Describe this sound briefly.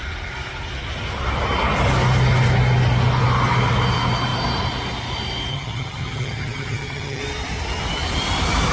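Jet airliner engines running, a steady low rumble with a thin high turbine whine.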